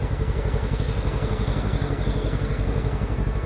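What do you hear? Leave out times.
2020 Yamaha MT-03's parallel-twin engine under way, heard from the rider's seat. It runs steadily with two brief breaks at gear changes.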